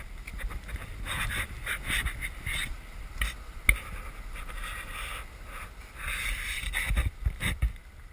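Wind gusting over the camera's microphone, a faint, uneven rush and rumble that swells and drops. A sharp click comes about four seconds in, and a few knocks near the end.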